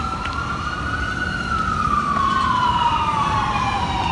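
Emergency vehicle siren wailing, its pitch sliding slowly up and down over a few seconds and starting to rise again near the end, over a low rumble of street traffic.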